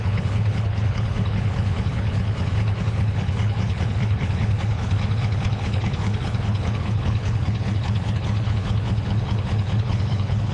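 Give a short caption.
Engines of a line of American cars idling as they creep forward at walking pace: a steady low rumble with no revving.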